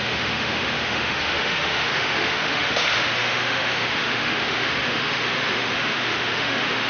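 Steady rushing noise with a low hum, typical of aquarium filters and pumps running in a fish room, with one sharp click about two and a half seconds in.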